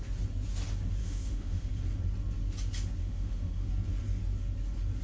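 Steady low motor rumble, with a few light clicks about a second in and around three seconds in.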